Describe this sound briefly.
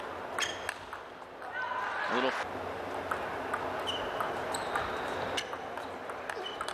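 Table tennis rallies: the ball clicks back and forth off the rackets and the table over the steady noise of a crowded hall.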